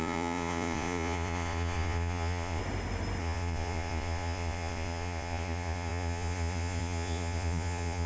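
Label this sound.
train horn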